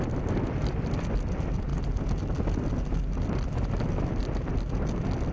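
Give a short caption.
Steady wind buffeting the microphone and the rumble of tyres rolling on asphalt from a camera riding on a moving bicycle.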